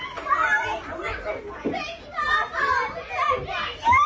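A group of children's voices, many talking and exclaiming at once in excited, overlapping chatter, with no single voice standing out.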